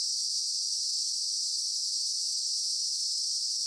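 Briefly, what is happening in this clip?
Steady, unbroken high-pitched insect chorus with no pauses or changes in level. No koala calls are heard.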